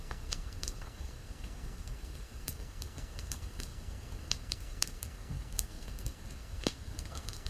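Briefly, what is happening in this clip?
Small campfire crackling faintly, with sparse, irregular sharp pops and snaps, a few louder ones, over a low steady rumble.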